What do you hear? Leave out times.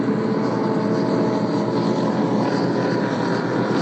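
Motorboat engine running with a steady drone, over the rush of water and wind.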